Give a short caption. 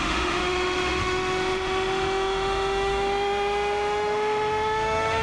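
Sport motorcycle engine heard from onboard at speed.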